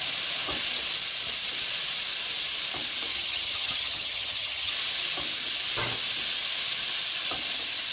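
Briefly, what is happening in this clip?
Steam locomotives standing in steam.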